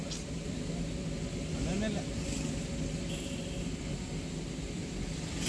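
Steady engine and road noise of a moving car heard from inside the cabin, an even rumble with a faint drone, and a short spoken phrase about two seconds in.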